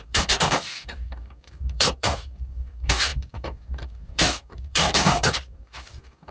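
Corded screw gun driving wood screws up into the underside of a wooden table, run in a series of short bursts with pauses between.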